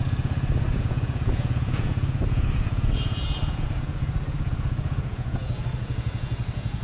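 Motorcycle engine running steadily as the bike rides along, heard from on board as a fast, even train of low pulses. A short high-pitched tone sounds about three seconds in.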